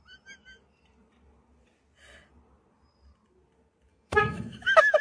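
Car horn sounded from inside the car in a loud run of short, rapid toots about four seconds in, after a nearly quiet stretch.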